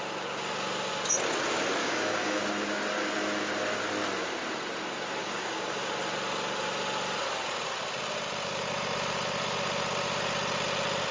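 Kohler engine of a Sears riding lawn tractor running steadily. Its note shifts around five and again around seven and a half seconds in as the blade-engage knob on the temporarily bypassed deck switch is worked. The engine note cuts off just before the end.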